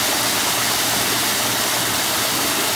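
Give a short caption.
Water rushing and splashing steadily off a small 1 m steel overshot water wheel, its flume running full to capacity.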